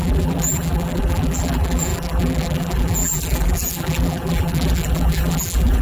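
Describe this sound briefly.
Hummingbirds at nectar feeders giving short, very high, squeaky chip calls scattered throughout, with brief whirs of wings as they dart past, over a steady low rumble.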